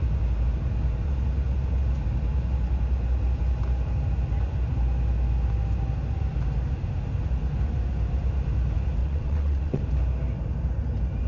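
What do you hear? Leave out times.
Steady low rumble inside an Embraer 175 jet's cabin as it rolls along the ground after landing, the twin turbofan engines and wheels making a constant drone with a faint whine above it that drifts slightly in pitch.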